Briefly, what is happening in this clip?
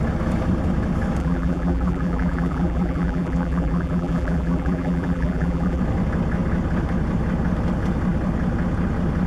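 Vehicle engine idling steadily.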